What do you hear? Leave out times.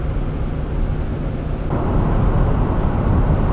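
Road and engine noise from inside a conversion van cruising on a highway.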